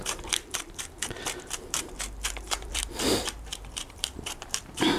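Hand pepper mill being twisted to grind peppercorns: a fast run of dry clicks, about five or six a second, with two short louder noises, about three seconds in and just before the end.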